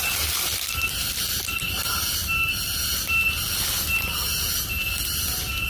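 Dry palm-leaf ribs rustling and crackling as the grilled fish clamped in them is handled, loudest in a burst about half a second to half a second in, over a steady hiss.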